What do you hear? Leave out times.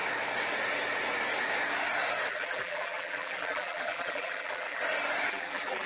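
Small handheld dryer blowing steadily to dry wet chalk paste, an even rushing noise with a faint motor hum.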